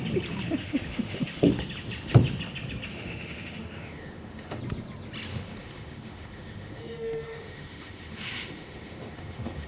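Forest and wetland ambience: a fast insect trill for the first few seconds, two knocks about two seconds in, then a few short bird chirps.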